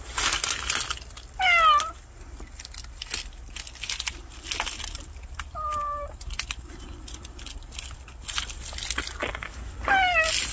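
A cat meowing three times: a short meow falling in pitch about a second in, a softer, shorter one near the middle, and another falling meow near the end. Scattered light crackling of dry twigs and leaves runs between the calls.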